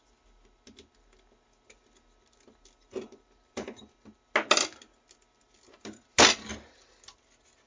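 Small clicks, taps and rattles of plastic connectors, wires and a screwdriver being handled on a laser printer's fuser assembly, with two louder clatters a little past halfway and about three-quarters through.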